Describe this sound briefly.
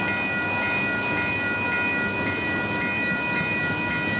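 Union Pacific mixed freight train rolling past, its freight cars' wheels clicking and rumbling over the rails. A steady high-pitched ringing tone runs under the rumble.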